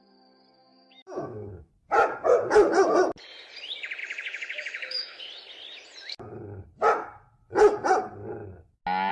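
Cattle mooing: several loud calls, the last a long moo near the end. Between them is a stretch of fast, even pulsing.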